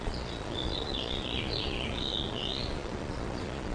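Birds twittering in a quick, warbling run of chirps for a couple of seconds, over a steady low outdoor background noise.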